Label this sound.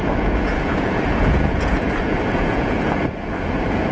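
pickup truck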